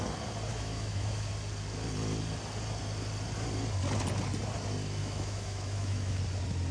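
Motorcycle engine running steadily as the bike rides along, with wind noise over the microphone and a single click about four seconds in.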